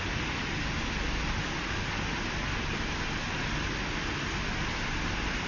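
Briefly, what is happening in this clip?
Steady wind noise on the microphone: an even rushing hiss over an uneven low rumble.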